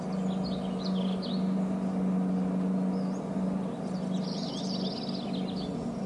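A steady low hum runs throughout, with two short runs of high, rapid chirping bird calls, one near the start and one about two-thirds of the way in.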